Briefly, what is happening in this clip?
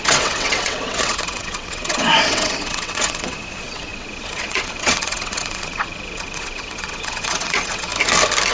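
Hand-stitching leather: thread drawn through the stitching holes of a leather pouch in a wooden clamp, with scattered soft clicks and rustles from the thread, needle and leather. A faint steady high whine runs underneath.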